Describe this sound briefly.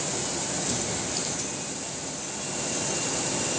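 Veneer rotary clipper line running, with its conveyors and rollers carrying green veneer sheets. A steady, dense mechanical rumble and clatter.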